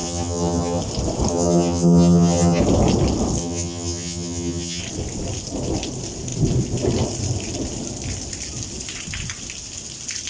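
Steady rain falling and pattering on stone paving and roofs, with a long roll of thunder that builds to its loudest about two seconds in, fades, then rumbles again around six to seven seconds in.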